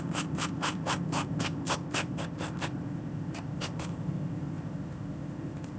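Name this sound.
ink pad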